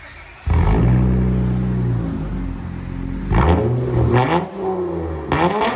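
2006 Acura TL's 3.2-litre V6 starting about half a second in and running loud through a 3-inch straight-pipe exhaust with its catalytic converters kept, settling toward idle, then blipped in several quick revs from about three and a half seconds in.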